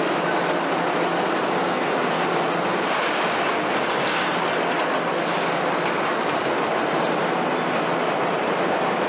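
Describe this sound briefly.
Liebherr R960 demolition excavator at work: its diesel engine running steadily under load, with frequent metallic clattering and scraping as its demolition shear works concrete and scrap steel rubble.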